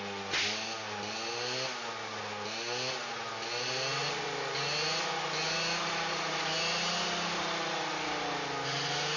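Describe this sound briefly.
Gilera scooter engine revved up and down on its stand with the rear wheel spinning free.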